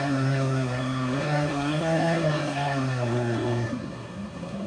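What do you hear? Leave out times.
Chainsaw cutting down a star pine, its engine pitch rising and falling as it revs and bogs into the wood, muffled as heard from inside the house.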